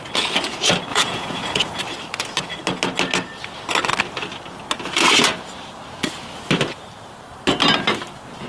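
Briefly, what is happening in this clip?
Irregular small clicks and knocks of camp cooking gear being handled.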